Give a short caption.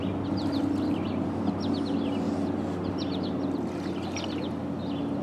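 Many small birds chirping from the lakeshore woods, quick short calls throughout, over a steady low rumble. Soft wash of water from the canoe's paddle strokes.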